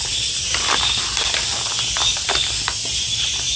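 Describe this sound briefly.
Dry potato starch being worked through a metal mesh sieve into a steel basin.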